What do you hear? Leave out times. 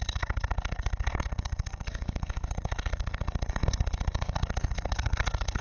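A car audio system of sixteen Sundown NSV4 12-inch subwoofers playing loud, deep bass: a dense, buzzing low rumble.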